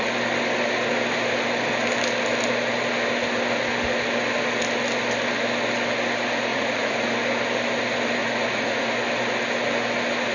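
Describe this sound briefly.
Steady room noise: an even hiss with a low hum, and a few faint light clicks.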